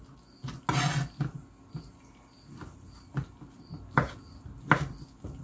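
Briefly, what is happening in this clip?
Chef's knife cutting cooked chicken breast into cubes on a plastic cutting board: irregular knocks of the blade striking the board.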